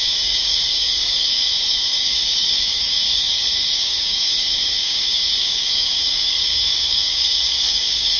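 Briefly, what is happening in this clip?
A steady chorus of high-pitched insects, several held tones together, runs throughout.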